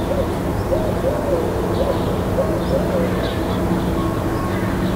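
Doves cooing in a run of short rising-and-falling calls that stop about three seconds in, with faint high chirps of small birds over a low steady city hum.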